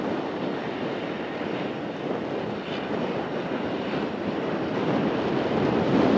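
Case IH 535 Quadtrac's Cummins 14.9-litre six-cylinder diesel running under load as it pulls a 40 ft Great Plains Turbo-Till vertical tillage rig through dry soil, a steady drone that grows louder as the tractor approaches.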